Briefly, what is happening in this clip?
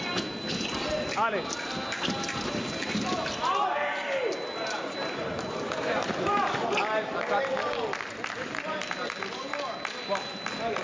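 Foil fencers' footwork thudding on the piste and sharp clicks of blades and equipment during a bout, over a steady background of voices in a large hall.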